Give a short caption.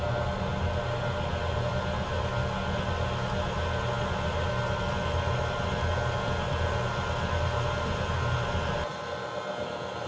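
A series of sharp taps and knocks.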